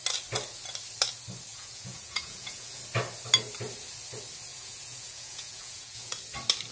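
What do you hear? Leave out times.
Close-up eating sounds of jjajang ramen: wet chewing and mouth-smack clicks, and metal chopsticks mixing the noodles in the black bean sauce on the plate.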